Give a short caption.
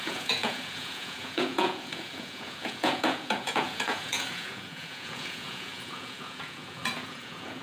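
Chopped onions hitting hot oil in a stainless-steel pan.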